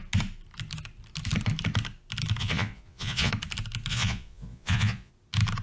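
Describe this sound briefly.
Cooler Master MasterKeys Pro S RGB mechanical keyboard being typed on in bursts with short pauses between them. For the first stretch the case has no foam.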